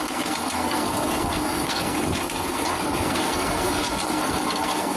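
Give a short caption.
Steel wheels of a ride-on miniature railway train rolling over small-gauge track: a steady rumble with frequent clicks and knocks at rail joints and turnouts, and a small engine humming underneath.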